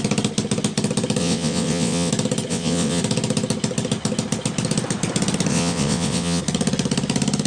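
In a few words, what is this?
motorcycle engine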